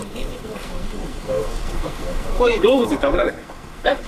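A man talking in short stretches, with a steady low hum underneath.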